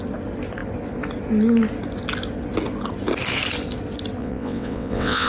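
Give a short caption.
Someone eating crispy fried chicken coated in gulai curry sauce: bites and crunching of the battered skin, with chewing between them and a few sharper crunches scattered through.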